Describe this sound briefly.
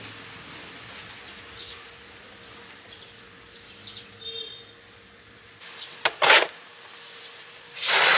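Garden hose spray nozzle running water into a plastic basin.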